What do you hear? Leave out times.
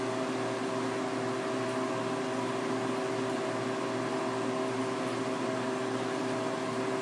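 Steady hum of a reef aquarium's water pumps and powerheads running, a few fixed tones over an even hiss.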